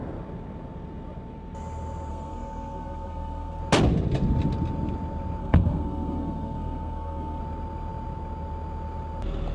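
M1128 Stryker Mobile Gun System's 105 mm cannon firing: a very loud blast about three and a half seconds in with a long rolling rumble, then a second sharp report about two seconds later.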